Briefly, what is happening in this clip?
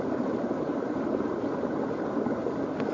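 A freshwater mussel shell scraped rapidly back and forth on a flat stone, a dense rasping grind that grinds its edge into a cutter for arrow shafts.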